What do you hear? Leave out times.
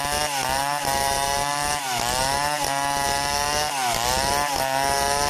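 Stihl 070 two-stroke chainsaw ripping a log lengthwise into planks, freehand.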